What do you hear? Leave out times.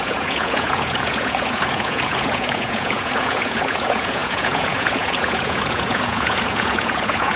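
A small stream spilling over a rock ledge into a pool: steady rushing and splashing water.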